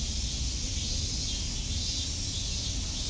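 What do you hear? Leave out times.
Cicadas singing in the trees in chorus: a dense, steady, high buzzing drone that holds without a break.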